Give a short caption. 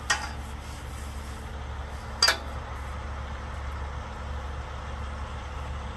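Log truck's diesel engine idling steadily, with scattered metal clanks and rattles from the trailer hoist's hook, chain and the trailer's steel frame.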